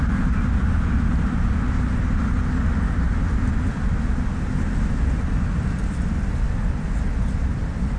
Moorlinse, Berlin Buch - near the pond, ambience
14:19 Moorlinse, Berlin Buch